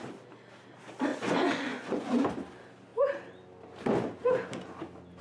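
Cardboard packaging being handled: a product box slides and scrapes out of a cardboard shipping box, then several short knocks and thuds as the boxes are moved.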